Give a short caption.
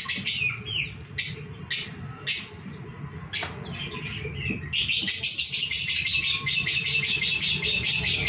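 Budgerigars chirping.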